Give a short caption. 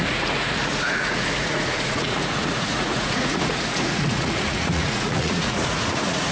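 Heavy rain falling steadily, with water leaking through a petrol-station canopy and splashing down.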